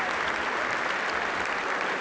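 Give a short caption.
Large crowd applauding.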